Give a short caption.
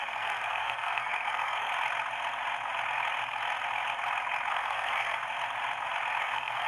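Simulated Class 31 diesel locomotive sound played by a DCC sound decoder through a model locomotive's small speaker: the engine running steadily.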